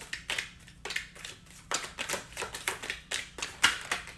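A tarot deck being shuffled by hand: a run of quick, irregular card flicks and taps, with the sharpest one near the end.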